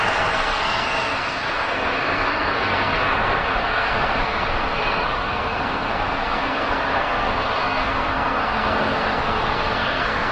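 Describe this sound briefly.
The twin Pratt & Whitney Canada PW127G turboprop engines of a CASA C-295M run through the landing roll-out and taxi.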